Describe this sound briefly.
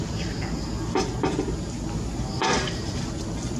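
Two sharp knocks.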